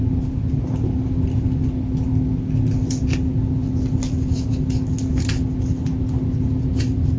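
Heat tape and a paper sublimation transfer being peeled and handled on a fleece blanket: scattered small crinkles and ticks over a steady low hum.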